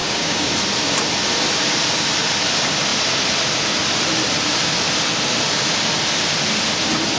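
Steady, loud hiss like rushing air from a press brake fitted with a pneumatic hemming bench, with no strokes or impacts.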